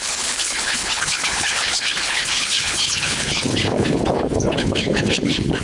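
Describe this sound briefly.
A large mixed flock of waterbirds (gulls, coots, mallards and swans) crowding for food, a dense chorus of many short overlapping calls.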